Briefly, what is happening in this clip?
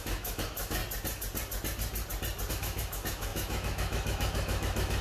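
John Deere two-cylinder tractor engine starting and running, its even put-put firing picking up speed.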